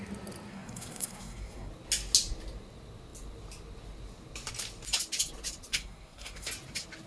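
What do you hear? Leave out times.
Small metal clicks and light scraping as the steel pivot screw and nut of a pair of tailor scissors are fitted and turned by gloved hands.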